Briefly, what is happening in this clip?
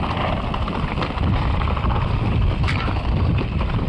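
Mountain bike descending a rough trail: tyres rolling over dirt and stones, the bike clattering with scattered knocks, and wind buffeting the camera's microphone.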